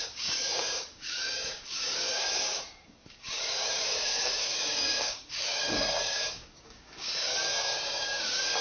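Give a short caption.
LEGO MINDSTORMS EV3 robot's geared electric drive motors whirring in repeated stop-start bursts as it is driven by remote control. Each burst starts with a short rising whine as the motors spin up, and some fifteen bursts come in quick succession.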